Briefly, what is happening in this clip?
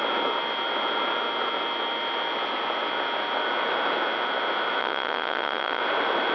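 Electric RC plane's motor and propeller whining steadily in flight over a constant rush of noise, the whine drifting slightly up and down in pitch with throttle. A steady thin high tone runs underneath.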